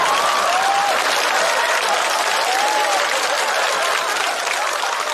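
Studio audience applauding after a stand-up punchline, a dense patter of many hands with a few voices mixed in, strongest at first and dying down near the end.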